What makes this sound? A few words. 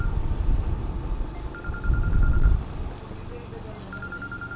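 motorcycle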